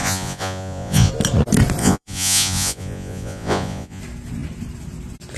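Fabric flower-making handwork: a cluster of sharp snips and clicks about a second in and a short swish about a second later. Near the end a machine starts running.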